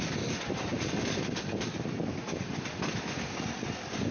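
Awam Express passenger train coach running at speed, heard from an open window: a steady rumble of wheels on the rails with the clickety-clack and rattle of the coach.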